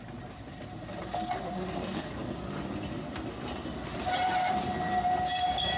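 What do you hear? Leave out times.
Alishan Forest Railway narrow-gauge train rolling slowly past on a sharp curve, getting steadily louder as it nears. The wheel flanges squeal on and off against the rails, a high squeak broken by sharp metallic clicks.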